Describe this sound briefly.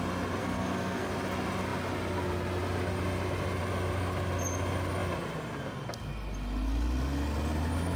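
Caterpillar D6R XL bulldozer's six-cylinder diesel engine running hard while the dozer pushes soil.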